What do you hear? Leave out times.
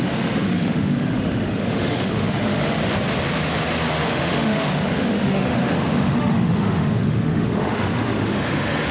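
Flat-track racing motorcycle engines running loud and without a break, their pitch rising and falling as the throttles open and close.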